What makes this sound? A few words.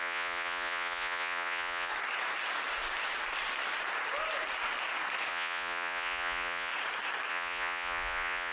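applause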